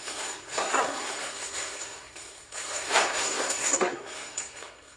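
Gloved hands handling small parts in a plastic tool case: irregular rustling and a few clicks and clatters, the loudest about a second in and around three and four seconds in.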